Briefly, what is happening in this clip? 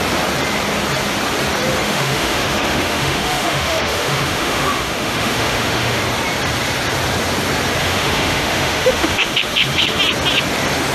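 Wave pool waves rolling and breaking into foam, a steady wash of water, with faint voices of swimmers.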